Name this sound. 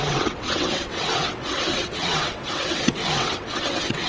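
frame saw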